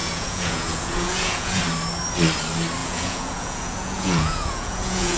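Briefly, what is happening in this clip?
Blade mCP X BL brushless micro RC helicopter flying: a high motor and rotor whine that rises and falls in pitch as the throttle and pitch change.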